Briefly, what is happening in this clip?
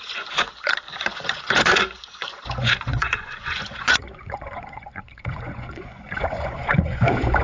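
Choppy sea sloshing and slapping against a kayak's hull, with several sharp knocks now and then.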